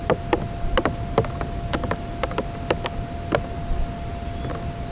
neoscenes: corn snow on hat
Toano Mountains, NV, USA, 22 April 2010, ~14:00